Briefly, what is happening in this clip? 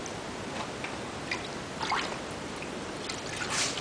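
Developer solution splashing and dripping in a tray as a photosensitive PCB is agitated during development: irregular small splashes and drips.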